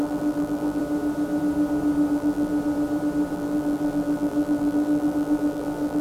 Audun-le-Tiche, France - The pumps
In Audun-Le-Tiche mine, some pumps are working, extracting water for domestic use. The sound of the pumps, very far from us, is typical. You can hear it in a large part of this mine. It's recorded here from the underground pool, the pumps are many meters above.
20 August, 11:00